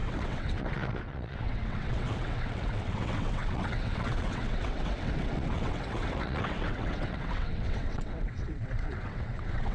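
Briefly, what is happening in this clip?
Wind buffeting the microphone and mountain bike tyres rolling fast over a dirt forest trail, a steady loud rumble broken by frequent short rattles and knocks as the bike goes over roots and bumps.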